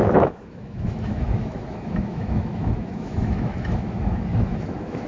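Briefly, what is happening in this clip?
Cabin noise of a Nissan Pathfinder driving slowly on a gravel road: a low, uneven rumble of tyres on gravel and bumps, with the engine underneath.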